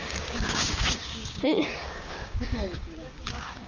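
A quiet stretch of faint voices, with one short vocal sound about one and a half seconds in, over soft handling noise and a light knock near the start.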